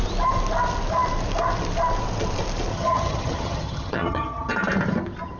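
A metal cauldron lid clanks and rings briefly about four seconds in as it is lifted off the pot, followed by lighter metal clatter. Before it, short repeated high animal calls sound in the background.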